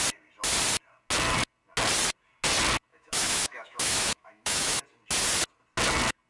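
Loud bursts of static hiss repeating about three times every two seconds, each cutting off sharply, with faint dialogue audible in the gaps between them.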